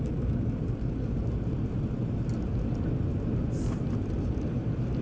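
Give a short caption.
Steady low rumble of an airliner cabin during the landing rollout on the runway: engine and wheel noise heard from inside the plane.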